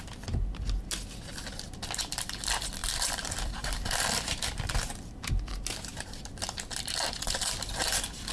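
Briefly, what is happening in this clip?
Foil trading card pack wrappers being torn open and crinkled, with the cards inside handled and shuffled: a continuous run of scratchy rustling with many short sharp crackles.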